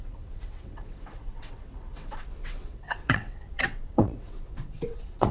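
Four sharp knocks and clinks of a glass and bottle being handled on a table, the loudest a little after three and a half seconds in.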